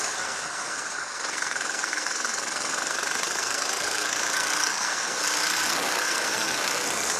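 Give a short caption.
Go-kart engine running hard on a track, heard from an onboard camera, its pitch rising and falling as the driver works the throttle through the corners.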